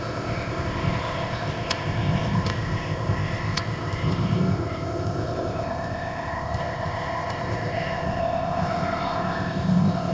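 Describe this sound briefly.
Motor and propeller of a scratch-built radio-controlled model airplane in flight.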